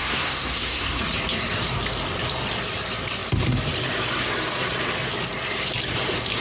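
Kitchen tap running into a stainless steel sink, water splashing over spinach in a plastic colander as it is cooled under the flow. The water comes on at the start, and there is a single dull knock about three and a half seconds in.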